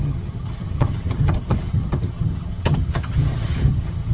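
Typing on a laptop keyboard: a short run of soft, irregularly spaced key clicks, bunched in the middle as a short name is typed.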